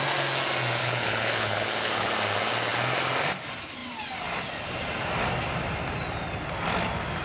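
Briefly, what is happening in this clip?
Pro stock pulling tractor's turbocharged diesel engine running at full power under load as it drags the weight sled.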